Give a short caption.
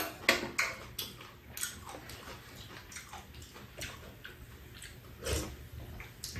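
Metal spoons clinking and scraping against bowls during a meal, heard as scattered short clicks, with a few soft sips of soup.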